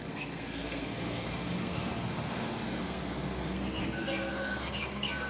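Road traffic with a car-carrier truck driving by: a steady engine and road rumble, with birds chirping over it several times.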